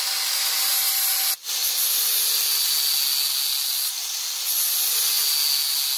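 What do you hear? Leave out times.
Angle grinder grinding a rusty steel knife blade: a loud hissing grind over the motor's whine, whose pitch sags and recovers as the disc is pressed onto the steel.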